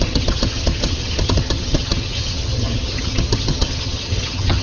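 Computer keyboard keys tapped in quick irregular runs of light clicks while a value is typed in, then one louder single click about four and a half seconds in.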